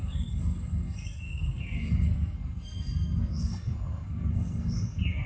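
Forest birds calling: one bird repeats a short swooping whistle about every three seconds, with higher short chirps between, over a steady low rumble.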